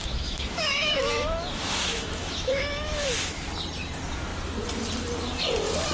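Stray cats meowing for food, about three separate meows: a long wavering one about a second in, then shorter ones midway and near the end.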